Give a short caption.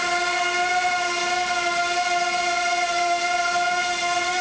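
Wingsland S6 mini quadcopter hovering, its propellers giving a loud, steady whine.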